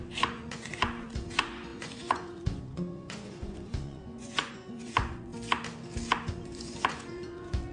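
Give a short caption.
Chef's knife slicing an onion on a wooden cutting board.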